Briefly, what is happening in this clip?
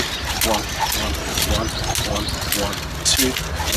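Skipping rope swung in side swings.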